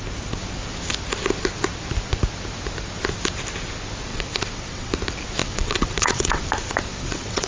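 Long fingernails tapping and scratching on a paperback book's cover and spine: scattered light clicks, then a quick run of four sharper taps near the end.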